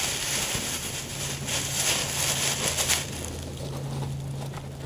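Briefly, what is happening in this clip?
Dry grass rustling and crackling as a puppy moves in it, in irregular swells, over a low steady hum.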